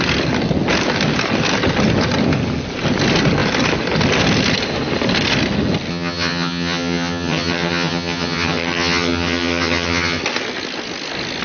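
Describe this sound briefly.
Mountain bike ridden over a rough, rocky trail: steady tyre noise on rock and gravel.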